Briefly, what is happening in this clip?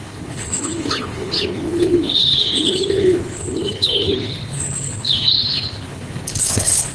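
A dove cooing in repeated phrases of low notes.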